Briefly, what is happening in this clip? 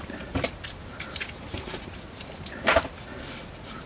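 Scattered light clicks and metallic taps of small parts and tools being handled, two of them sharper than the rest.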